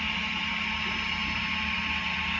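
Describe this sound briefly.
Steady low hum with a faint constant tone and hiss, even throughout, with no clicks or handling knocks.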